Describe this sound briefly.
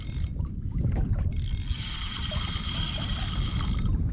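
Spinning fishing reel being worked against a hooked fish, its gears and mechanism clicking and whirring.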